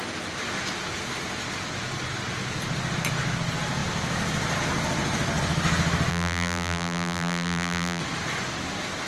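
Low engine hum of a passing road vehicle, swelling over a few seconds and then fading away, over a steady background hiss.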